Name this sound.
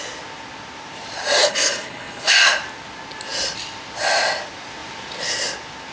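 sneeze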